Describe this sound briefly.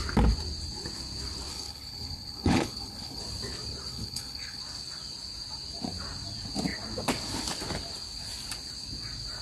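Steady high-pitched insect drone in forest.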